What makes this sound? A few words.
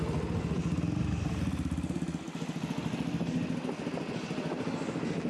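engine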